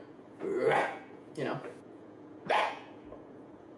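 A man's loud, abrupt burp, short and harsh, 'like a scream'.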